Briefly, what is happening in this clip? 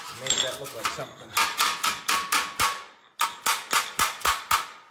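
Body hammer striking the edge of a sheet-metal patch panel against a hand-held dolly, bending the edge over into a flange.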